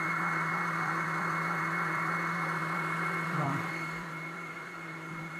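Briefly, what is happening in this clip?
Electric kitchen mixer running steadily, beating cheesecake cream in its bowl, with a steady hum and a high whine.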